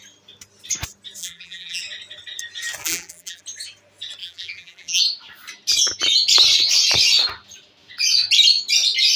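Caged lovebirds chattering in short, harsh chirps and squawks, sparse at first and building into loud, dense chatter in the second half. A sharp click sounds about a second in.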